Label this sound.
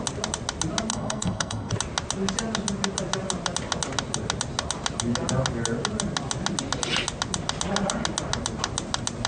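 meter button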